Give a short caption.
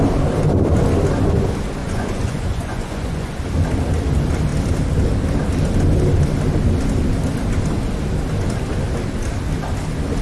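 Steady rain falling.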